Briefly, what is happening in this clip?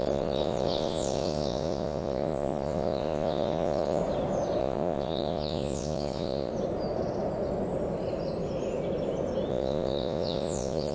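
Outdoor nature ambience.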